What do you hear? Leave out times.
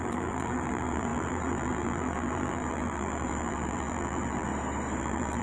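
Heavy diesel road machinery running steadily: a motor grader working a gravel base course, with road rollers nearby. A constant high-pitched whine sits over the low engine drone.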